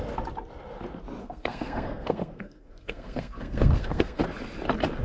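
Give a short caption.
Mountain bike rolling down a loose, rocky dirt trail: tyres crunching over gravel and stones, with irregular rattling clicks and knocks from the bike.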